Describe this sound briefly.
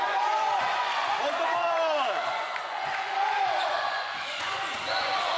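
Basketball shoes squeaking on a hardwood gym floor: many short squeals that rise and fall in pitch, in clusters, with the ball bouncing and voices from the gym around them.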